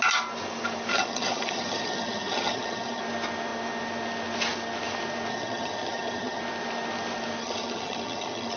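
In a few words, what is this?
exhaust pipe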